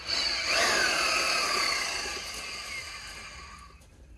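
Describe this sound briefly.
Electric drill motor driving a reduction gearbox that turns a screw pile into the ground.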